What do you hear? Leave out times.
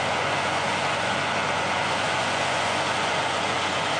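Claas Jaguar forage harvester and John Deere tractor running together while chopping and blowing corn silage into a wagon.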